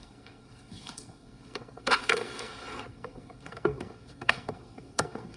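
Handling sounds from a switched-off plastic table fan being moved and tipped to show its underside: a brief scrape about one and a half seconds in, then a few sharp clicks and knocks.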